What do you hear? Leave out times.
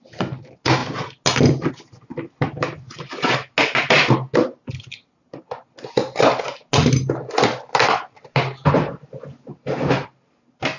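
Cardboard trading-card boxes being handled and opened.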